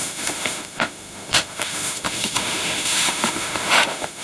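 A plastic DVD case being handled: two sharp clicks about half a second apart, then soft rustling and shuffling as the contents are put back.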